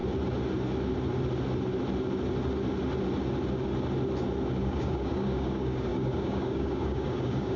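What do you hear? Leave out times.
De Havilland Canada Dash 8-400's Pratt & Whitney PW150A turboprops heard from inside the cabin at taxi power: a steady propeller drone with a cluster of low steady tones over a constant rush.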